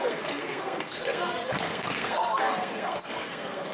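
Indoor futsal game sounds echoing in a sports hall: the ball being kicked and thudding on the court in sharp knocks, a few short high squeaks of shoes on the floor, and players' shouts and spectator chatter.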